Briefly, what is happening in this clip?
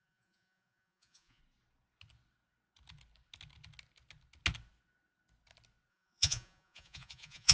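Typing on a computer keyboard: several bursts of rapid key clicks with short pauses between them.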